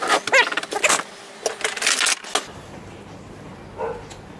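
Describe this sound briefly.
Clicks, rattles and short scrapes of loudspeaker parts and multimeter test leads being handled on a workbench.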